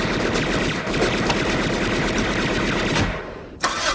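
Long rapid burst of submachine-gun fire, tapering off about three seconds in.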